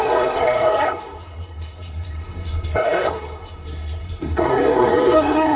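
CSX diesel freight locomotives passing at a grade crossing, their multi-note air horn sounding over the steady low rumble of the engines. A long blast ends about a second in, a short blast comes about three seconds in, and another long blast starts near the end: the long-long-short-long crossing signal.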